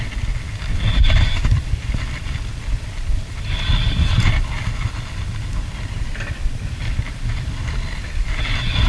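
Spinning reel cranked in a few short spells while under load from a hooked Guelly jack, over a low rumble of handling and wind noise on the camera.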